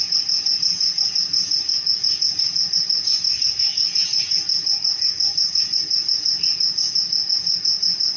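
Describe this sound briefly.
An insect's steady, high-pitched pulsing trill.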